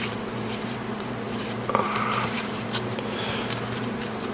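Cardboard basketball trading cards sliding and flicking against each other as a stack is flipped through by hand, with scattered soft clicks and brief scrapes over a faint steady hum.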